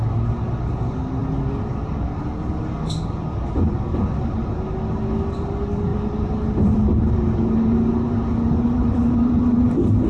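Electric train accelerating away from a station, heard from the driver's cab: steady rumble with the traction motors' whine rising slowly in pitch as it gathers speed, and a few sharp clicks from the wheels on the track, loudest about ten seconds in.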